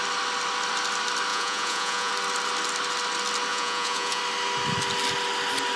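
Two salvaged computer fans in a homemade postal-tube amplifier cooler running steadily: an even rush of air with a faint steady hum and whine. A few low rumbling bursts come in near the end.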